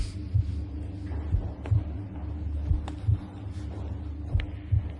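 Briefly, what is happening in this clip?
Slow heartbeat-like double thumps.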